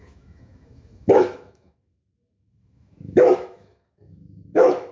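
A nine-month-old Rottweiler barking three times, single short barks about one and a half to two seconds apart.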